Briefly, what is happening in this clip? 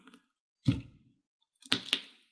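Fingers poking, squeezing and kneading thick pink clay slime, giving an irregular run of short sharp clicks and pops.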